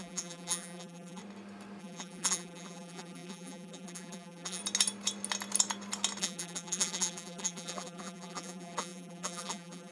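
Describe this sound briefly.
Metal clinks and knocks as an aluminium engine casing, a washer and a spanner are handled and set on a milling machine's steel table.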